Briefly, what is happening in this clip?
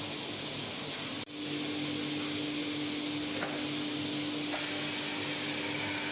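Two-head woodworking boring machine running, with a steady motor hum, while its drill bits bore into the edge of a laminated plywood panel. The sound breaks off suddenly a few times.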